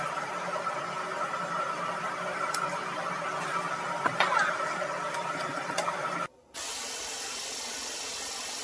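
Power tool motor whining steadily while the nut is run off the upper ball joint stud of a 2011 Ram Dakota's upper control arm, with a few light ticks about three and a half to four and a half seconds in. It breaks off sharply about six and a half seconds in, and a flat, even noise follows.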